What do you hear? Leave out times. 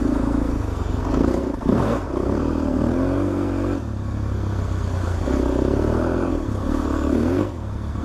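Suzuki DR-Z400SM's single-cylinder four-stroke engine under way, revving up and down again and again, its pitch rising and falling with each blip and gear change, with steadier cruising stretches in between.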